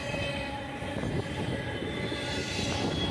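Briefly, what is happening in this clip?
Double-stack intermodal well cars of a freight train rolling past at speed.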